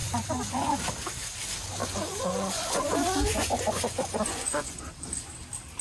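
A flock of hens clucking as they peck at freshly scattered scratch grain, many short bending calls mostly in the first four seconds or so.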